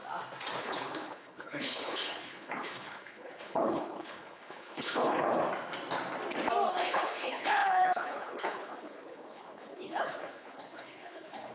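Foosball game in play: the hard plastic ball knocking off the plastic figures and the table's wooden sides, with the rods clacking, in many sharp, irregular knocks.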